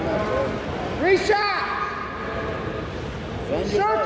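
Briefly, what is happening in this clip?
Shouting voices over the hubbub of a large gym hall.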